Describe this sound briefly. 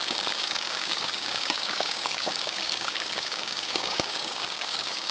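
Chicken pieces deep-frying in a wok of hot oil.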